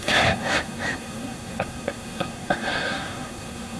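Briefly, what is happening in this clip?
A man's short breathy laugh, three puffs of breath fading away.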